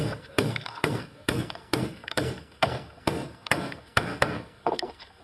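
Hammer blows on wooden column formwork, a steady series of about two sharp knocks a second that stops about four and a half seconds in.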